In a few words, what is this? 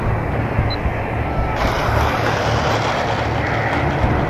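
model jet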